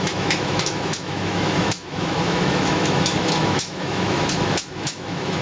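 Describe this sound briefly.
Blacksmith's hammer and tongs tapping and clinking on a steel anvil.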